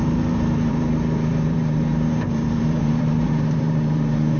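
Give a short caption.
V6 engine of a Camaro-bodied Sprint Race car heard from inside the cockpit, running hard at high revs with its note holding nearly steady.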